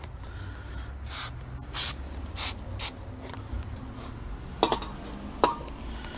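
An aerosol spray can hissing in several short bursts onto a new brake rotor to clean off any oil. Two sharp knocks follow near the end.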